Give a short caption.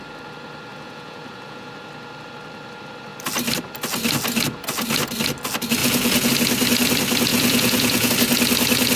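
Teletype Model 33 KSR switched on, its motor humming steadily.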